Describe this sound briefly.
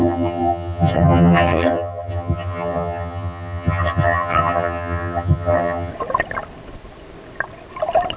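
Seawater gurgling and sloshing around a GoPro camera's waterproof housing during snorkeling.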